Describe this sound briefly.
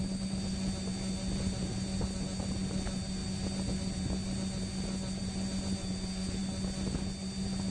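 A carbon-fibre quadcopter's electric motors and carbon-fibre propellers droning steadily in flight, heard close up from the GoPro on board, with wind from the props.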